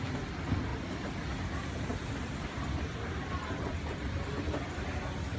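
Montgomery escalator running while carrying a rider down: a steady low rumble from the moving steps and drive.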